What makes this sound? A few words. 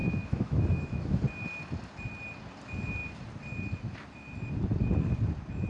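reversing alarm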